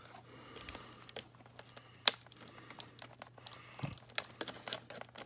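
Small red-handled cutters snipping the plastic ties that hold a doll's hair to its packaging: scattered sharp clicks, the loudest about two seconds in, amid the crinkle of the clear plastic box being handled.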